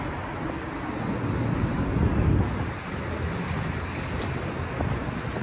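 City street traffic: a steady rumble of passing vehicles, swelling as one passes close about two seconds in.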